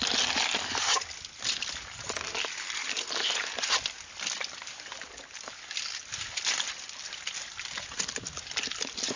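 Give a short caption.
Busy, irregular clicks and knocks with water noise as bare hands grope in shallow water to grab a snakehead fish.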